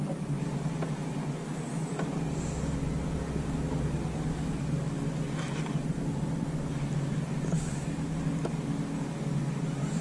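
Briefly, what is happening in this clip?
Boat motor running steadily at trolling speed, a constant low hum, with a few faint clicks.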